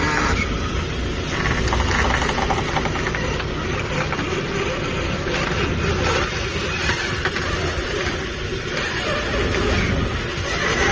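Ford Escape engine idling while the front wheels are steered from side to side on the ground, to draw out a suspension squeak. On this passenger side the worn lower control arm ball joint, its rubber boot already torn, makes only a little noise.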